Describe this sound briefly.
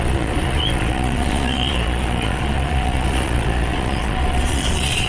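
Steady low rumble of a river ferry's engine running at the pier, with a faint steady whine above it.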